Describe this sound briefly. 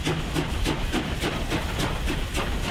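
South African Class 19D 4-8-2 steam locomotive working past at close range.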